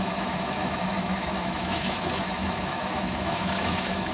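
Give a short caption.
Kitchen tap running steadily into a stainless steel sink while soaked sponges and a cloth are rinsed and squeezed under the stream.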